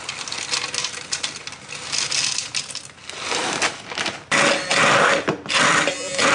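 Rustling and light clatter as sweet corn kernels are tipped into a beaker of milk. Then an immersion hand blender runs in about four short loud pulses, blending the corn and milk.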